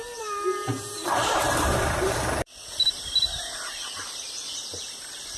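A vehicle engine starting: a falling whine, then the engine catching and running loud for about a second before cutting off abruptly. Faint outdoor ambience with a few short chirps follows.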